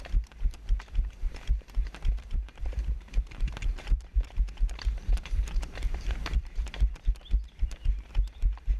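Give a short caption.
Steady rhythmic low thumping as a rider without stirrups bounces in the saddle at the canter, jolting the helmet-mounted camera in time with the pony's stride.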